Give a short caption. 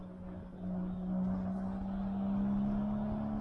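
Porsche 981 Boxster flat-six running through a Top Speed Pro 1 cat-back exhaust at highway cruising speed, heard from the open-top cabin with wind and road noise.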